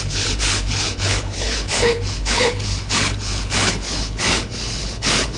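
A gagged woman's rapid, heavy panting in short quick breaths, with a couple of faint muffled whimpers about one and a half seconds in, over a low steady hum.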